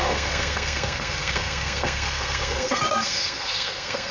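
A knock, then a metal cooking pot clinking and rattling briefly as it is picked up, about two and a half seconds in, over a steady low hiss.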